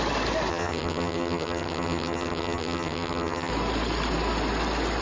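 Fast, shallow mountain river water rushing and splashing over rocks, a steady rushing noise.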